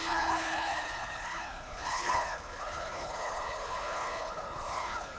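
Racing quadcopter's brushless motors whining, the pitch rising and falling with the throttle. A sudden loud knock near the end as the quad crashes.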